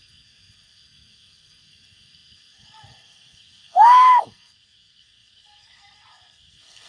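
Steady high insect drone, with one loud, short call about three and a half seconds in that rises and falls in pitch like a whistle, and fainter similar calls either side of it.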